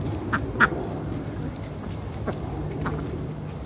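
Ducks quacking: four short quacks, the second, just under a second in, the loudest.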